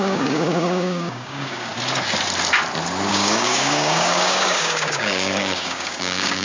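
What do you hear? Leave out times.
R5 rally cars, a Citroën C3 R5 among them, racing past on a gravel stage: turbocharged four-cylinder engines revving hard, with pitch rising and falling through gear changes and lifts, over a hiss of gravel and tyre noise.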